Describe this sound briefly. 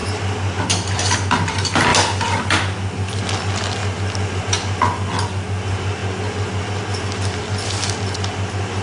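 Kitchen knife clicking and knocking against a wooden cutting board and nearby dishes as a papaya is peeled and sliced.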